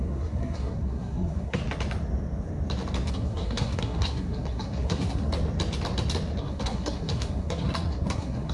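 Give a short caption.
Typing on a computer keyboard.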